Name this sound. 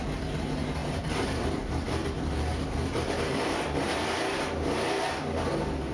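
car engine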